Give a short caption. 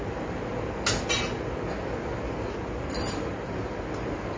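Hand mixing a soft kabab batter in a glass bowl, with a few short, light clinks against the glass over a faint steady background.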